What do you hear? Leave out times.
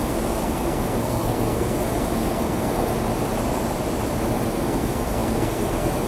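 Steady rumble and hum of a Kintetsu electric train.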